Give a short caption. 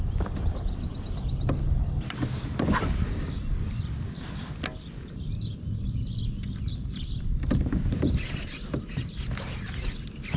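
Handling noise from casting and reeling a baitcasting rod and reel in a kayak: a scattering of sharp clicks and knocks.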